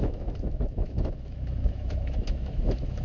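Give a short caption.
Fishing boat at sea: a steady low rumble of the engine and wind on the microphone, with irregular knocks and clatter on deck.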